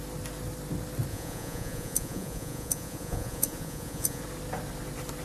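A steady low electrical hum with four faint, sharp, high clicks spaced about three-quarters of a second apart near the middle.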